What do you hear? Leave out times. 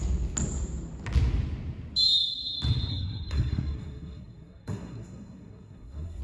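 Indoor volleyball play: a string of sharp slaps and thuds as the ball is hit and strikes the court floor.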